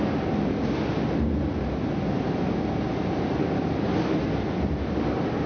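Steady machinery noise of a potato chip production line: conveyor belts and their drive motors running, with a faint steady hum.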